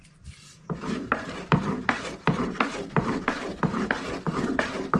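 Wooden rolling pin knocking and rolling on a wooden board as yufka dough is rolled out and turned. The knocks start about a second in and run at about three a second.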